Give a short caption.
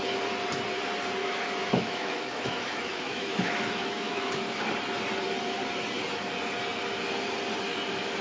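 Shark Powered Lift Away NV681UKT bagless vacuum cleaner switched on and running steadily, sucking through the dusting brush on its hose, with a constant hum over the rush of air.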